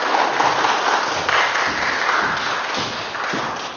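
Audience applause dying away, thinning and fading toward the end, with a few low thuds underneath.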